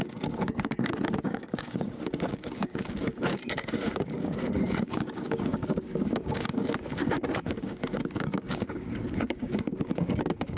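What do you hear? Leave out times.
A loose action camera, its mount broken, rattling and rubbing hard and without pause against a mountain bike and its rider as the bike rides a dirt trail.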